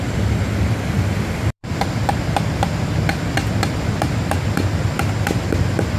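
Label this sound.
chopping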